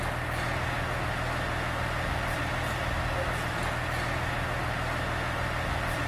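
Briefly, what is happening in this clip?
Steady background noise with a low hum and hiss, unchanging throughout.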